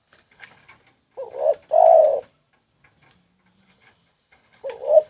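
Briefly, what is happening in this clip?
Spotted dove cooing.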